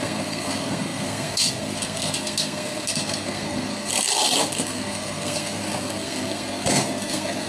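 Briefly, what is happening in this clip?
A knife blade cutting and scraping along packing tape on cardboard boxes.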